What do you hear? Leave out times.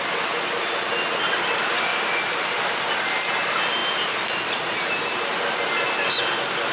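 Steady outdoor background hiss with scattered short, high bird chirps.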